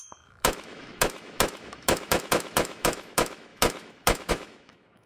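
A 10.5-inch 5.56 AR-15 pistol with a muzzle brake firing a rapid semi-automatic string of about thirteen shots, two to three a second at an uneven pace, stopping near the end.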